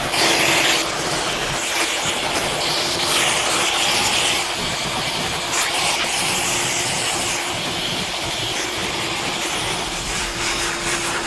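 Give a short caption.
Small riffler file scraping off hardened epoxy drips along a kayak's cockpit coaming, in short irregular strokes.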